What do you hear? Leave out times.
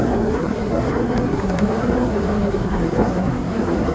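Vehicle engine running at a steady cruising speed, a constant low hum, with wind rushing over the microphone as it moves along.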